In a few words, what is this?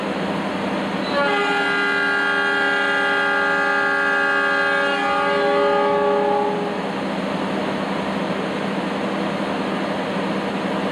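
train horn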